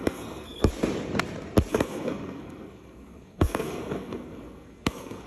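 Fireworks bursting close by: about eight sharp bangs at uneven intervals, with a lull of a second or so in the middle and fainter crackling between the bangs.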